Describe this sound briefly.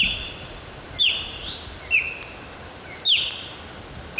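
Osprey calling.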